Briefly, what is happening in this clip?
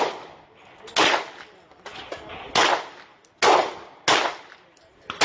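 GSG 1911 pistol in .22 LR firing about ten shots.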